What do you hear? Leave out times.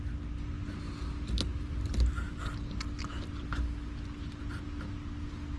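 Scattered clicks, knocks and rubbing as a knife and hands work a big saltwater catfish on a wet metal table, over a steady low hum with a constant tone.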